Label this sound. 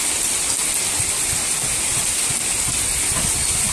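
rain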